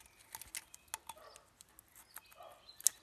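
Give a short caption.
Irregular small metallic clicks and scrapes of a ring spanner and feeler gauge working at the valve-clearance adjuster on a pitbike engine's rocker arm.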